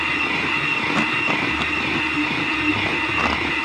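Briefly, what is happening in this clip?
Electric hand mixer running steadily at high speed, its beaters whipping chilled cream in a stainless steel bowl as it thickens and rises.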